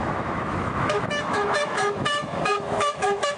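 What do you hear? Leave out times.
Lorry horns sounding as trucks drive past below.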